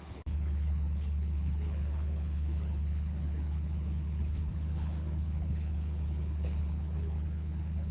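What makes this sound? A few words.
engine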